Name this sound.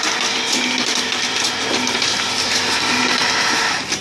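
printer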